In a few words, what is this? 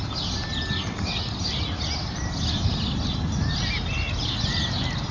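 croquet mallet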